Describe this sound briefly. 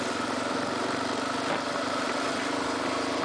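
Honda XR650R single-cylinder motorcycle engine running at town riding speed.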